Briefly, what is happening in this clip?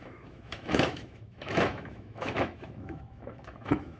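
Brown paper gift bag rustling and crinkling in a series of short rustles as a hand rummages inside it.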